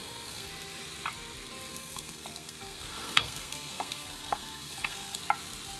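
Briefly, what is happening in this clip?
Beaten egg sizzling in oil in a square tamagoyaki pan while a slotted spatula pushes and rolls the omelette.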